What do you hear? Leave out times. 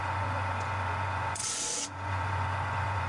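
Electric bench grinding machine with a sanding drum switched on and running with a steady hum.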